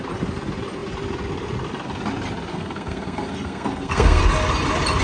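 Diesel tractor engine idling steadily. About four seconds in, the sound cuts to a louder, deeper engine rumble.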